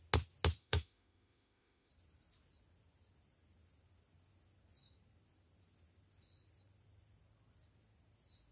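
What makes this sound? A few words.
knife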